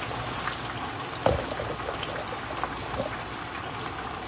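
Chicken wings deep-frying in a pot of hot oil: a steady bubbling sizzle with scattered small pops, and one louder knock about one and a half seconds in.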